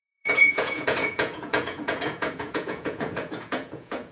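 Table saw's blade-tilt handwheel being cranked, its bevel gearing clicking rapidly, about four or five clicks a second, as the blade tilts over from 90 degrees. The clicks start about half a second in and fade near the end as the blade nears the angle.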